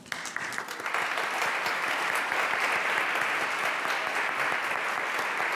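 Applause from many people: a few scattered claps at first, filling out within a second into steady, dense clapping.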